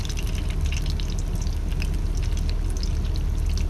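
Hot oil crackling and spattering around a whole tilapia deep-frying in a wok, a dense run of small pops over a steady low rumble.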